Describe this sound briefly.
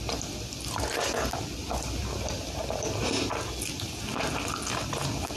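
Close-miked eating by hand: wet mixing and scooping of dal, rice and egg fry on the plate, with many short chewing and biting sounds.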